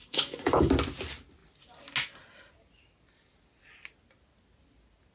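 Plastic paint bottles being handled on the work table: a short burst of knocking and rustling about half a second in, then one sharp click a second later.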